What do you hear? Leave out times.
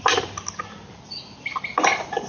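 Sharp metallic clinks and clicks, a dozen or so at irregular intervals, from chainsaw bar and chain parts being handled and fitted, with faint bird chirps behind.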